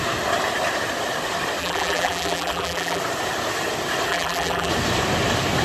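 Sandstorm wind blowing hard and steadily, a continuous rushing noise, with a short thump just before the end.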